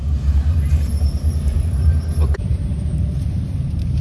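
Low, unsteady rumble that eases off about two and a half seconds in.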